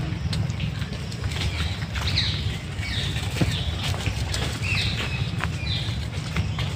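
A baby rhesus macaque gives short, high-pitched squeaky calls, about five of them starting around two seconds in, with small scattered clicks.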